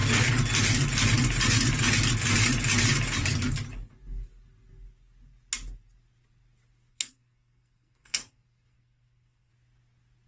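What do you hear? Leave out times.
Outsole stitching machine running, sewing a leather sole on with a fast, even stitching rhythm.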